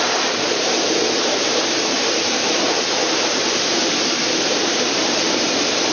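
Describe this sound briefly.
Self-serve dog wash station's hose running steadily, a loud even rush as it is worked over a wet dog in the stainless tub.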